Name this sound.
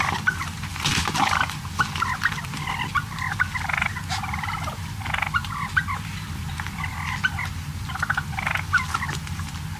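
wild turkey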